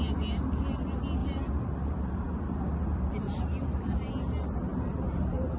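Passenger aircraft cabin noise in flight: a steady, low-pitched rush of engine and airflow.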